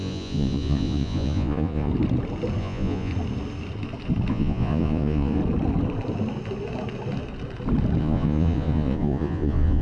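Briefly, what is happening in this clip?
Scuba diver breathing through a regulator underwater.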